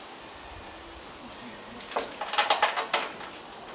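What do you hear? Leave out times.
Steel car door being held up and fitted to a Mercedes E-class body shell.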